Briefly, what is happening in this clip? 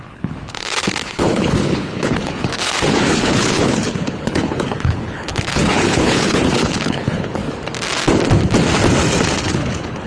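Multi-shot consumer firework cakes firing a dense, unbroken series of shots and bursting breaks.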